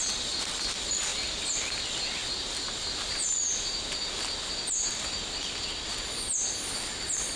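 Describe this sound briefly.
Tropical forest ambience: a steady high insect drone.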